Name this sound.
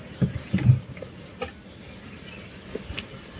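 chicken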